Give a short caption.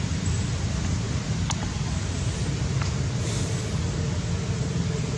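Steady low rumbling background noise.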